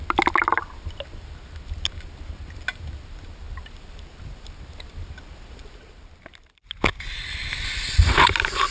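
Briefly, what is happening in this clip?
Lake water lapping and sloshing against a camera held at the surface, with a low steady rumble.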